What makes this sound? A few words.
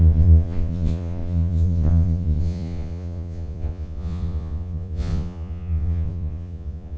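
rumble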